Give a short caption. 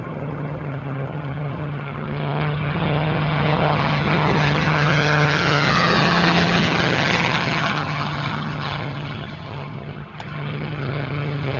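Piston engines of a Focke-Wulf Fw 190 A-8 (radial) and a Spitfire (V12) in a low display pass, with propeller noise.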